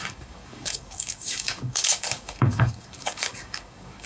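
Blue masking tape pulled off its roll in a run of short crackling rips, the loudest about two seconds in, with a dull knock on the table just after.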